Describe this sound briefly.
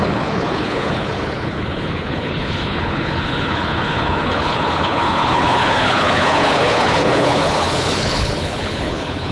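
Convoy of Tatra 815 eight-wheeled fire-brigade trucks driving past, diesel engines and tyres swelling as each truck passes.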